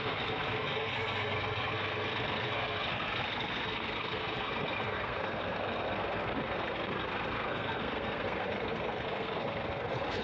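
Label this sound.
truck engine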